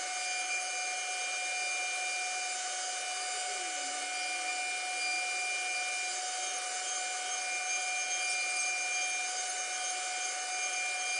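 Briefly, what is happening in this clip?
CNC router spindle running at speed with its bit carving grooves into a wooden board: a steady whine of several high tones over the hiss of the cut.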